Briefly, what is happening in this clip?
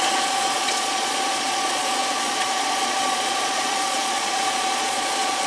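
A small electric fan or blower motor running steadily.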